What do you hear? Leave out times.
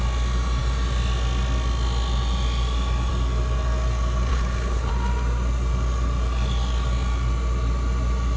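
Small benchtop wood lathe running with a steady motor hum and a thin whine, while a chisel cuts a spinning bloodwood pen blank, the cutting hiss rising and falling a few times as the tool takes shavings.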